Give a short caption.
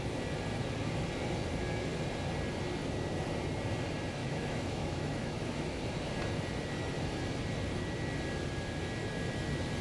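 The rear-mounted Pratt & Whitney JT8D turbofans of a McDonnell Douglas MD-82 running steadily during pushback: a constant high whine over a dense, even rumble.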